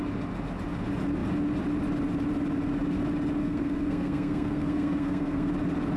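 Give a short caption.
A car's engine and tyre noise heard from inside the cabin while driving along at steady speed.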